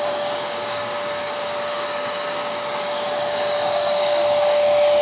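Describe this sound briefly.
Paint Zoom electric paint sprayer's blower running steadily, pushing air through a hose to an attached metal spray gun.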